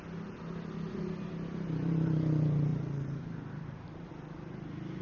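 A motor vehicle's engine passing close by, growing louder to a peak about two and a half seconds in and then fading, over a steady engine hum.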